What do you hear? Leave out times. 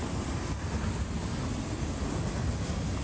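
Freight train of tank cars, covered hoppers, boxcars and open-top hoppers passing at close range: a steady rumble and clatter of steel wheels on the rails, with no letup.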